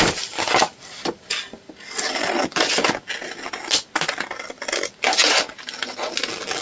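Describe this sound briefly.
Scissors snipping through a book page, with paper rustling and crinkling as the sheet is turned and handled. The sound is faint and comes in short, irregular spells.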